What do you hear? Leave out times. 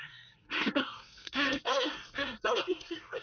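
A person in a coughing fit: a run of short, gasping coughs that leaves them out of breath.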